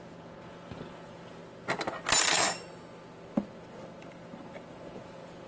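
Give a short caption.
A few light clicks and knocks.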